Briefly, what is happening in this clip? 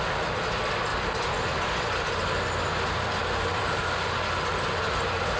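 Hay bale elevator running, its chain conveyor clattering steadily as bales are carried up into the mow.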